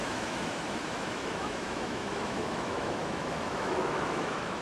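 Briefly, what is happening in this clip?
Surf washing and breaking over coastal rocks, a steady rushing.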